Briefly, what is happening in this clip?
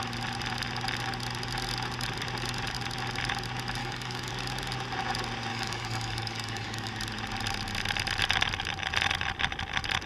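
Motor scooter engine running at road speed, with wind and road noise on the microphone.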